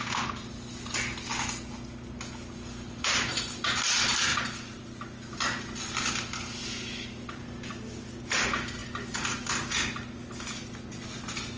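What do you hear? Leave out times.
Irregular bursts of clicking and clatter from hands-on work on a mountain bike's rear wheel and drivetrain.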